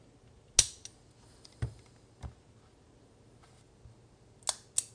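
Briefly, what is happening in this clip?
Sharp metallic clicks and taps from a Smith & Wesson 642 J-frame revolver being reassembled by hand with its side plate off.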